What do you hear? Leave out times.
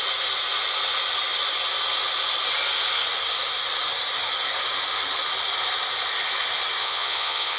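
Band sawmill's band blade cutting lengthwise through a teak slab: a steady, high-pitched sawing noise that goes on without a break.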